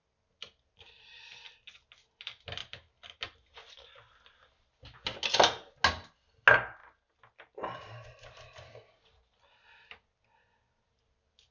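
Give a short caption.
Soldering work on a circuit board: scattered small clicks, taps and scrapes of a soldering iron tip and the board being handled.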